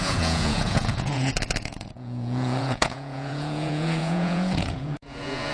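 Rally car engine pulling hard under acceleration, its pitch rising steadily for a few seconds, after a quick run of crackles about a second in. The sound cuts out for an instant near the end.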